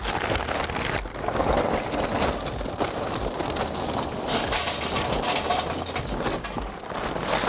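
Hardwood lump charcoal poured from a paper bag into a metal chimney starter: a continuous clatter and crunch of chunks tumbling against the metal and each other, filling the chimney.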